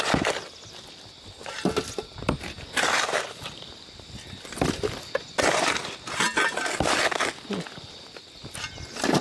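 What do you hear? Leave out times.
Hand tools striking a rocky hillside.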